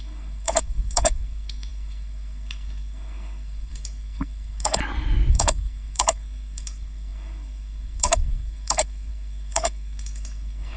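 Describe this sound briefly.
Computer mouse clicks, sharp and short, mostly coming in quick pairs, as lines are picked two at a time with a CAD line-checking tool, over a faint steady hum.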